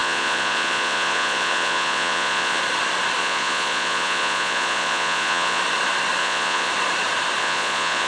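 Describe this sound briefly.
Electric heat gun blowing steadily, an even rushing hiss with a faint steady whine, as it shrinks heat-shrink tubing onto a plier handle.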